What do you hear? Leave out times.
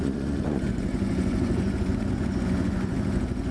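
Freshly restored Yamaha XT250's single-cylinder four-stroke engine idling steadily.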